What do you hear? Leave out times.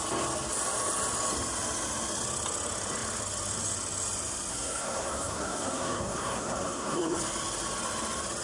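Handheld power tool stripping paint from a rusty steel car fender: the motor hums steadily while the tool grinds and scrapes against the metal.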